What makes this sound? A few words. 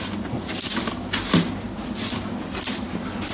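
broom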